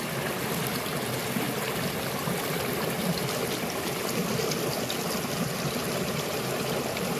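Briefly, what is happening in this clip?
A river flowing: a steady, unbroken rush of running water.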